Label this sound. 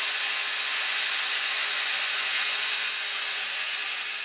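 circular saw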